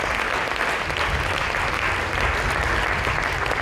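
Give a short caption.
Audience applauding in dense, steady clapping.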